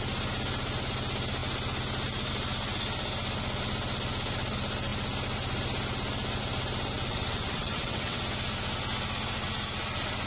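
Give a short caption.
Large sawmill band saw running steadily as it rips a plank of durian wood lengthwise, a continuous machine drone.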